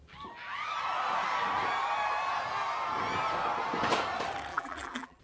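A short thump, then a crowd cheering and screaming for about four and a half seconds, many voices wavering over one another.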